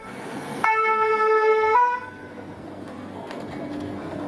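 Fire-brigade ambulance's siren horn sounding a short blast, then one longer blast of about a second that ends on a brief lower note, after which only quieter street traffic noise remains.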